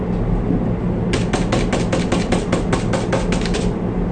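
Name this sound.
paintbrush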